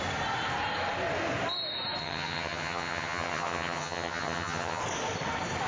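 Basketball game sounds in a gym: voices and chatter echoing in the hall, with a ball bouncing on the hardwood court. A short, high whistle tone comes about one and a half seconds in.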